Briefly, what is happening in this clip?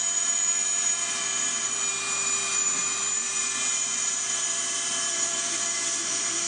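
Fein Multimaster oscillating multi-tool running steadily with a round grout blade grinding out the grout between tiles: a loud, even buzz with a grating edge.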